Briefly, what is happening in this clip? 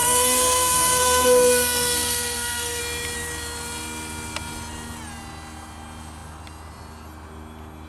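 Electric motor and propeller of an RC parkjet model of the Boeing ALCM cruise missile whining up to full throttle at hand launch.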